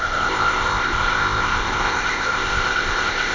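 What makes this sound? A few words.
go-kart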